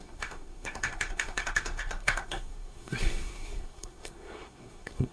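Typing on a computer keyboard: a quick run of keystrokes, then a brief soft hiss and a few scattered keys.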